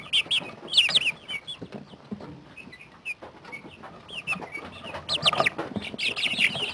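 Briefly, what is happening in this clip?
A brooder full of 40-day-old chicks peeping and clucking, many short high calls overlapping, in busier and quieter stretches.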